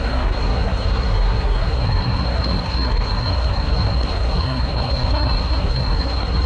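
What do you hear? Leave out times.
Semi truck's diesel engine running steadily at low speed while the tractor-trailer backs up, with a constant high-pitched tone over it.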